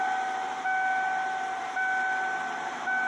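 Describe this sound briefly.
Keys rattle in the ignition of a 1996 Ford F-150.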